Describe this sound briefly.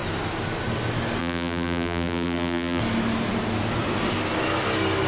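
Steady road traffic: an even rush of passing vehicles with a low engine hum that shifts slowly in pitch.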